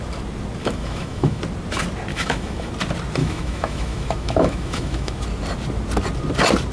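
Light clicks, knocks and rubbing of metal parts as a power steering pump is worked by hand out of its mounting bracket, with two sharper knocks, about four and a half and six and a half seconds in.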